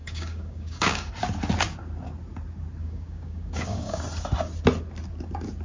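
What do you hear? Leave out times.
Thin frosted wrapping sleeve around a phone case being handled and pulled open: irregular rustling and crinkling with small knocks of packaging.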